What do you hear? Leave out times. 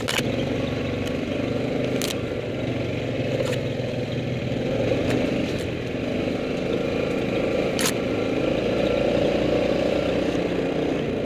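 Yamaha quad's engine running steadily at low trail speed, swelling a little now and then. A few sharp knocks and clicks cut through it.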